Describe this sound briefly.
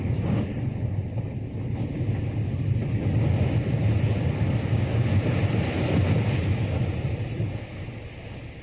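Deep rumble of a concrete cooling tower collapsing after demolition blasting.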